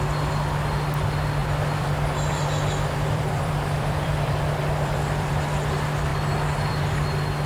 Hurdcott, Winterbourne, UK - 030 Sewage Works drone